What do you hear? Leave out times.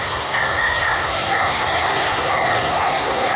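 Piko G-scale model steam locomotive running on garden railway track.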